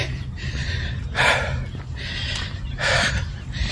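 A person breathing audibly close to the microphone, several soft breaths about a second apart, winded from a walking lap around a park. A low steady rumble runs underneath.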